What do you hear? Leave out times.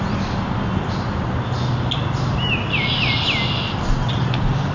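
Black-capped chickadees calling: scattered high chirps and short buzzy notes that come and go throughout, over a steady low background rumble.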